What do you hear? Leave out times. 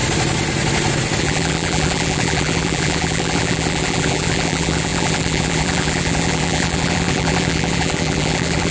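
Large sawmill band saw ripping lengthwise through a teak log: a steady machine drone from the saw and its drive, with the blade cutting throughout.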